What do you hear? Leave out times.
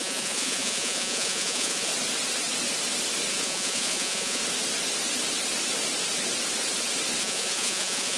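Small waterfall splashing steadily: a thin stream falling over a rock ledge and down a lower two-part cascade into a pool, an even, hissing rush of water.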